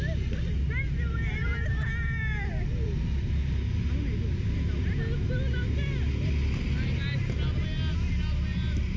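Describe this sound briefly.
Steady low rumble of wind buffeting the microphone of the ride capsule's onboard camera while the capsule is in motion.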